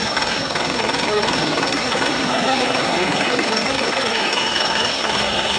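Loud, steady rattling machinery noise with a thin high whine over it; a second, lower whine joins about two-thirds of the way through.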